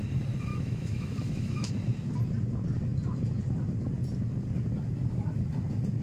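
Potter's wheel spinning with a steady low rumble, with a few faint light clicks.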